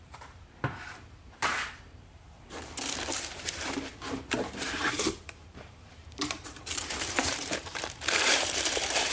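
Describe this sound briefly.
Packaging being handled while a shoe box is opened and shoes lifted out.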